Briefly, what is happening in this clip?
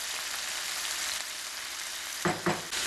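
Sliced onion, carrot, jalapeño and bell pepper sizzling steadily as they fry in oil in a pan.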